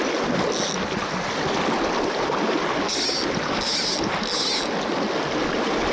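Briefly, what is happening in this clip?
Shallow trout stream running steadily over a gravel riffle, a continuous rushing and burbling of water.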